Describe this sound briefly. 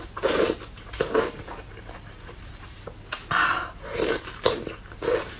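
Slurping and chewing of soft, sauce-soaked braised eggplant strips, in irregular wet bursts.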